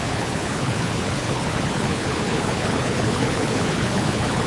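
Steady, even hiss of indoor diving-pool hall ambience, with no distinct event.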